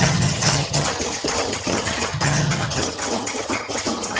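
Audience applauding, a dense mass of claps that thins out and fades near the end.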